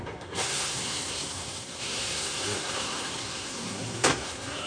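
Hot water poured into a hot skillet of browned butter-and-flour roux, sizzling and hissing loudly as it hits the pan. The sizzle starts suddenly about half a second in and slowly dies down, with a couple of sharp knocks of the pot or utensil against the pan.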